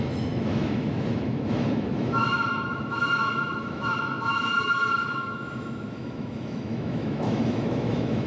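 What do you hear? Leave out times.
Vintage R1/R9 subway cars approaching and running along the platform: a steady rumble of wheels and motors.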